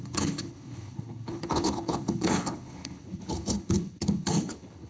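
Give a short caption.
Steel tailor's shears snipping open a line of basting stitches in fabric: an irregular series of short clicks and snips.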